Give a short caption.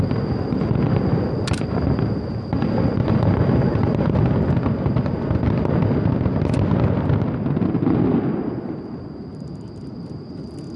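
Aerial fireworks shells bursting in a dense barrage of booms and crackle.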